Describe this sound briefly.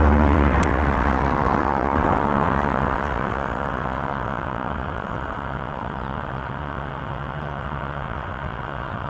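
Outdoor background noise with a vehicle passing by.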